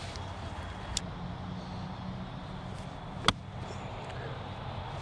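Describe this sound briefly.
An iron striking a golf ball off fairway turf.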